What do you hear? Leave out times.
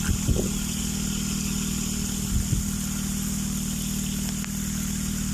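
An engine running at a steady idle, a constant low hum.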